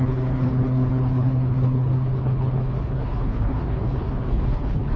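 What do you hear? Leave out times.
Steady engine and tyre noise inside a moving car's cabin at freeway speed.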